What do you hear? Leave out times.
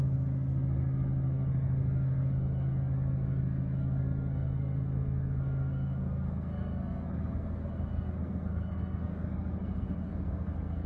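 A YZ-400 hydraulic vibratory hammer running on a steel pipe pile, a loud, steady mechanical hum from the hammer and its hydraulic drive.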